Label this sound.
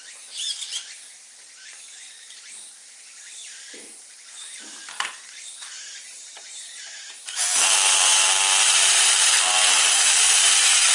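engine starter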